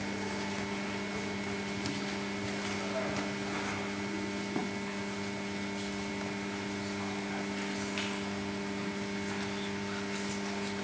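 Steady electrical mains hum made of several steady tones, over faint hall noise, with one soft knock about four and a half seconds in.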